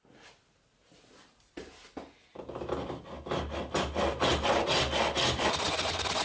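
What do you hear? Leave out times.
A hand file rasping in quick strokes across a small steel knife guard clamped in a vise.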